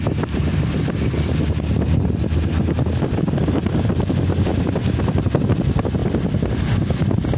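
Wind buffeting the microphone over the low rumble of a car driving on a wet road, with scattered small ticks throughout.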